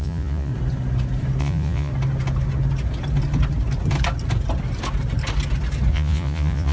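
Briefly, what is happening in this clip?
Car engine running and low road rumble heard from inside the cabin while driving slowly over a rutted dirt road, with frequent small knocks as the car goes over bumps.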